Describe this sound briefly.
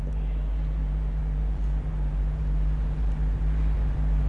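Steady low electrical hum with a faint even background noise, growing slowly a little louder.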